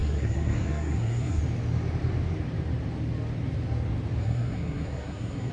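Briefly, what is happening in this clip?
Urban road traffic: car and vehicle engines running past in a steady low rumble that swells and fades as vehicles go by.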